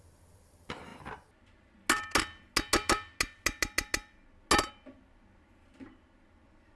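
Stainless mesh strainer knocked against the rim of a glass plate to shake boiled noodles off: about ten sharp, ringing clinks in quick succession, the last a little apart. They come after a brief noisy rush about half a second in.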